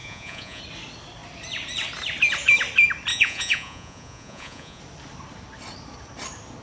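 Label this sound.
water pouring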